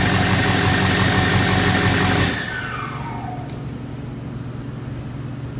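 2007 International VT365 6.0-litre V8 turbo-diesel running hard on a test stand, then dropping off sharply about two and a half seconds in, its turbocharger whine falling in pitch as it spools down, leaving a quieter steady run.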